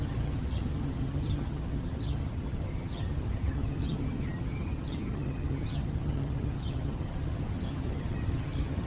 allotment, Treptow, Berlin - garden ambience
lovely garden plot, this spot is directly affected by the planned motorway, the two houses at the end of nearby Beermannstr. will disappear too.
Sonic exploration of areas affected by the planned federal motorway A100, Berlin.
(SD702, Audio technica BP4025)
17 May, ~16:00